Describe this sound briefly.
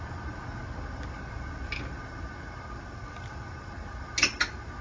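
Large pot of water at a rolling boil, a steady low rumble, with a few sharp clicks as onion and garlic are dropped in from a small bowl.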